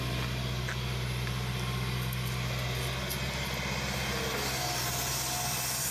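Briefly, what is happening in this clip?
Liebherr 934 long-reach excavator's diesel engine running steadily under working load, with a hydraulic pump whine that wavers up and down in pitch as the boom and bucket move.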